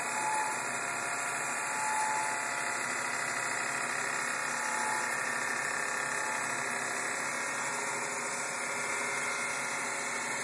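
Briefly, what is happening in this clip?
CNC wood-turning lathe spinning a wooden spindle while its cutter carves a profile into it: a steady machine drone with the hiss of wood being cut.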